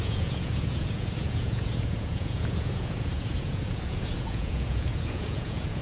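Steady outdoor background noise: a low rumble with faint, scattered high ticks, and no clear call from the monkey.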